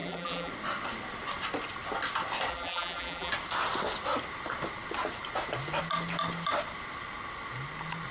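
A spaniel and a cat play-fighting: scuffling and paws knocking, with a short hiss from the cat about three and a half seconds in. Three sharp taps a little past the middle are the loudest sounds.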